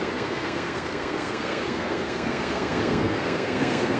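Rough surf breaking and washing over jetty rocks, a steady rushing that swells a little about two and a half seconds in, with wind buffeting the microphone.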